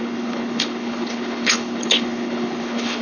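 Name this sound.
finger licking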